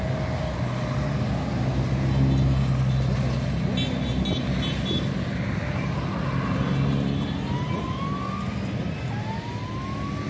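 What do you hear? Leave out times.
A group of motorcycles and cars driving past on the street, engines running steadily with some riders revving up, the pitch rising several times.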